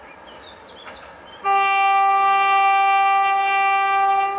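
Horn of an SM42 diesel shunting locomotive: one long, steady, single-tone blast of about three seconds, starting about one and a half seconds in, sounded as the train approaches the station. Birds chirp briefly before it.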